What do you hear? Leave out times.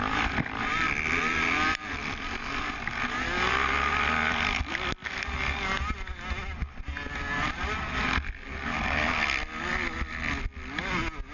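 Motocross bike engine heard close up from the bike itself, revving up and falling back over and over as the rider accelerates, shifts and rolls off the throttle around the track, with brief dips where the throttle is chopped.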